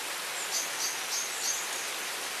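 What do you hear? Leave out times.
Steady rain falling, with a small bird chirping in short repeated calls.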